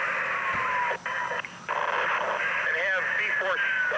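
Fire department radio traffic heard over a scanner: a narrow, hissy channel with a slow wailing siren tone in the background and a few garbled voice fragments. The transmission cuts out briefly twice, a little after a second in.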